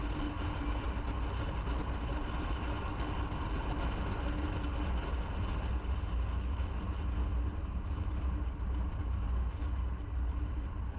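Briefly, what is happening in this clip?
Motorcycle on the move, its engine and wind noise steady for about half the clip.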